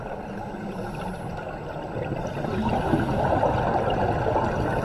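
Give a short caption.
Underwater scuba breathing through a regulator.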